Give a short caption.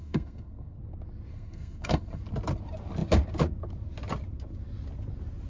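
Knocks and clicks of handling inside a Scania S450 truck cab.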